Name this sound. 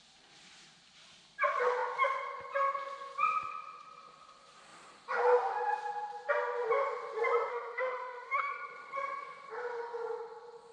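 dog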